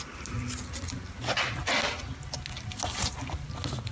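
Small sharp clicks and a short scrape as gloved fingers work the carbon brushes in a starter motor's brush holder, checking which brushes slide and which stick.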